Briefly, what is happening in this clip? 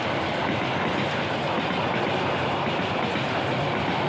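A diesel-electric locomotive and its passenger coaches pass close by, with wheels clattering rapidly over the rail joints.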